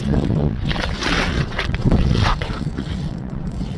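Ice-fishing reel clicking and whirring as line is reeled in and pulled out against a big rainbow trout hooked below the ice, mixed with irregular knocks of handling.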